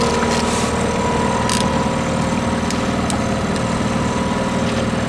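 Outboard motor running steadily at trolling speed, a low, even engine hum with a few short sharp clicks in the middle.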